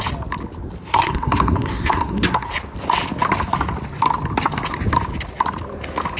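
Rubber handball being slapped by hand and smacking off the wall and the court surface in a quick, irregular series of sharp pops, each with a short hollow ring.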